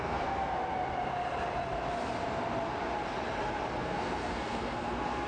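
SEPTA Market-Frankford Line train at an elevated station: loud, steady rumble and rail noise, with a motor whine that slowly falls in pitch as the train slows.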